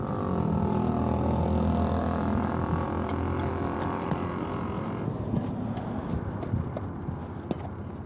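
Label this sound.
vehicle engine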